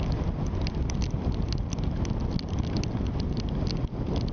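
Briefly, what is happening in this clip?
Steady wind buffeting on the camera microphone from riding at speed in rain, with a dense crackle of raindrops striking the camera.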